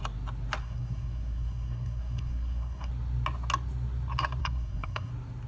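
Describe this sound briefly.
Irregular metal clicks and clinks of a wrench on a motorcycle mirror-mount nut being tightened, the wrench tapping as it is fitted and shifted between turns, over a steady low hum.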